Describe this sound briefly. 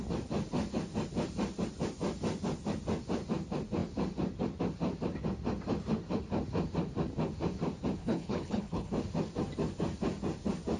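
Steam locomotive working along the line, its exhaust beating in a fast, even rhythm, heard close up from an open carriage window behind the engine.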